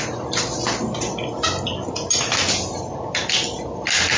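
Eating sounds: chewing and mouth clicks, with a metal spoon clinking and scraping a few times in a glass dessert cup.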